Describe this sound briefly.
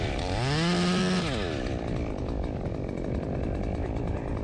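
Muffler-modded two-stroke Stihl top-handle chainsaw idling.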